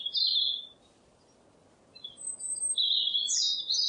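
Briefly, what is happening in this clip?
Small birds chirping in a string of short, high twittering phrases.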